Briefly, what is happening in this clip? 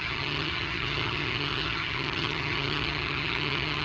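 Diesel engines of big articulated tractors, a Kirovets K701 and a Rába 300, running steadily under load while ploughing.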